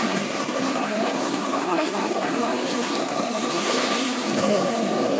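A motorboat engine running steadily, its pitch rising about four and a half seconds in as the boat speeds up to tow an inflatable banana boat, over small waves washing in the shallows.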